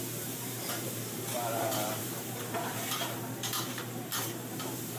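Restaurant room noise: a steady hiss over a low hum. A brief voice comes in about two seconds in, and two sharp clicks follow near the end.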